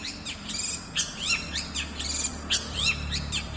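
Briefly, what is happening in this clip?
Long-tailed shrike singing hard in a fast run of sharp chirps and chattering, mimicking the calls of house sparrows fighting.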